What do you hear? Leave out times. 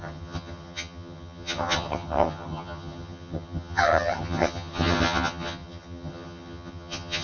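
Cockapoo puppy at play, giving about four short, high whimpering yips that bend in pitch, among light scuffling and rustling on a quilted bedspread.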